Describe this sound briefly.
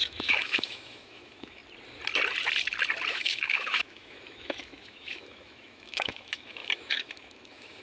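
Muddy water sloshing and splashing in short, irregular bouts as hands grope in a flooded crab hole and handle a mud crab, with a few sharp clicks.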